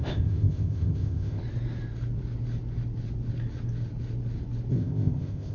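Gua sha scraping tool stroking over oiled skin in short repeated scrapes, about three to four a second, over a steady low hum.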